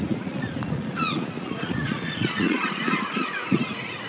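A flock of birds calling: many short, sliding calls overlapping one another, busiest in the second half.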